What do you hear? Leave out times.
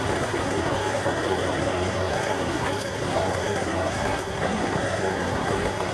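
Stand mixer motor running steadily with a constant low hum while its dough hook kneads pizza dough in the steel bowl.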